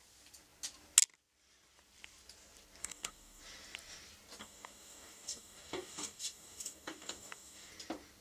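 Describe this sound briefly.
Footsteps and handling noise of someone walking through a doorway and climbing a narrow spiral staircase, with scattered sharp clicks and knocks from the wooden door and latch.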